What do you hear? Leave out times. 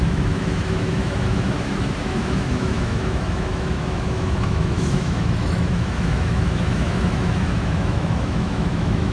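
Steady low rumble of a car's engine and tyres, heard from inside the cabin of a slowly moving car.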